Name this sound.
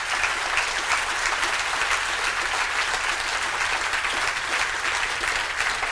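applause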